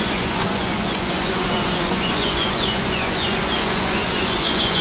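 Honeybees humming at the hive entrance, a steady low drone, with faint high chirps over it.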